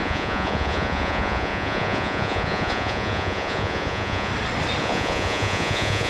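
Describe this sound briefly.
A JNR-style KiHa 20 series diesel railcar train passes with its DMH17 diesel engine running, and its wheels click over the rail joints.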